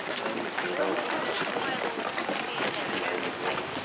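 Footsteps of several people walking, with people's voices talking.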